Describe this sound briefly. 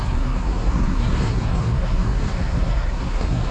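Kanazawa Seaside Line rubber-tyred automated train running along its guideway.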